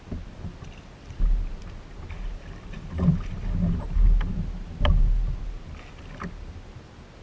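Handling noise on a fishing kayak as a rod is cast: low thumps and knocks against the hull and a few sharp clicks. The loudest knock comes about four and a half seconds in.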